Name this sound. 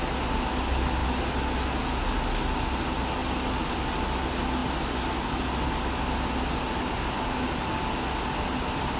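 air blower bulb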